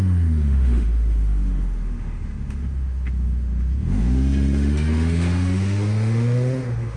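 Kia Sportage 2.0's four-cylinder engine through an aftermarket split dual exhaust with sport tips. The revs fall back to idle, it idles for a couple of seconds, then the revs climb steadily for about two and a half seconds before dropping again near the end.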